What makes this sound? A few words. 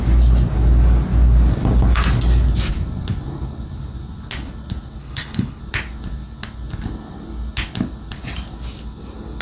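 diamond painting pen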